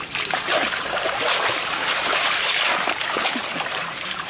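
Water splashing and trickling as a fishing net is hauled and worked by hand through shallow, weedy water, with many short irregular splashes.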